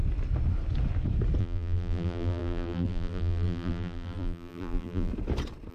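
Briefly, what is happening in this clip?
Mountain bike riding down a rough trail, heard from an action camera: wind on the microphone over a rumble and rattle from the bike.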